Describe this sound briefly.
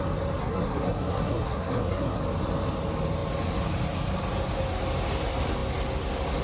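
Steady low rumbling drone of a car ferry under way, its engines and hull noise heard from inside the ship, with a constant hum and a faint high whine on top.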